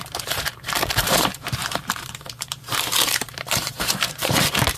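Craft-supply packaging and bags crinkling as they are handled and packed away, in irregular rustles and crackles.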